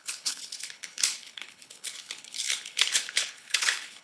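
Paper seed packet crinkling and rustling in the hands as it is worked open, a quick irregular run of short crackles and rips.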